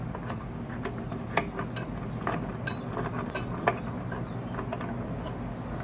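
Small bench vise being opened by turning its sliding T-handle screw: irregular metal clicks and clacks from the handle and screw, over a steady low hum.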